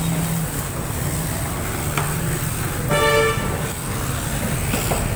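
A vehicle horn gives one short honk about two and a half seconds in, over steady street traffic noise.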